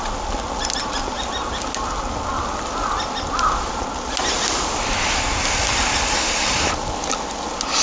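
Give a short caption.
A few sharp clicks of chopsticks tapping a metal pot of simmering hot pot over a charcoal grill, over a quiet outdoor background with a few faint distant calls.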